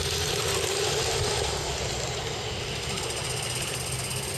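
Large-scale model steam locomotive running on its track, a steady hiss over a fast, even beat that slowly gets quieter.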